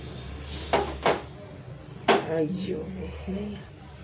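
A plastic spatula knocking a few times against a glass mixing bowl during the first half, followed by a faint, indistinct voice.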